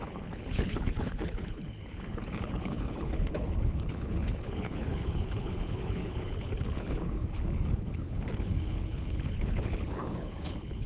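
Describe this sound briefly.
Mountain bike descending a dirt trail at speed: heavy wind rumble on the microphone over tyre noise, with frequent sharp rattles and knocks from the bike jolting over the ground.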